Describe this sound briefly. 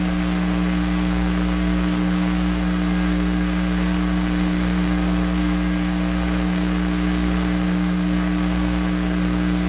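Steady electrical hum with a layer of hiss, unchanging throughout: noise on an otherwise silent film soundtrack.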